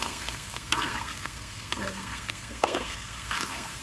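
Metal ladle stirring chili paste frying in oil in a metal wok, the paste sizzling steadily, with ringing clinks of the ladle against the pan about once a second.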